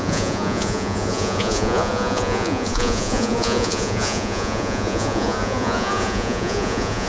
Nova Gorica, Slovenija, Kulandija - Za Nono...
Nova Gorica, Slovenia, 8 June